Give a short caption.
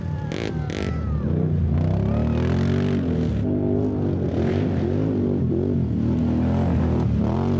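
Racing quad (ATV) engines revving hard as the quads ride past one after another, their pitch rising and falling with the throttle.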